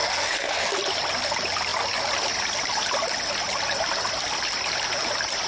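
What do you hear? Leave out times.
Shallow stream running and trickling, with small splashes from a catfish moving through the water.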